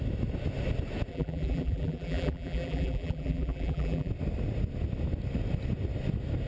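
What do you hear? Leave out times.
Wind buffeting a tank-mounted action camera's microphone on a BMW K1600GTL at road speed, a steady low rush, with the motorcycle's inline-six engine running underneath.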